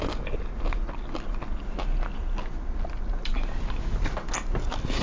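Eating sounds close to the microphone: chewing and biting into soft dumplings and rice cakes, a run of irregular short clicks, loudest just before the end.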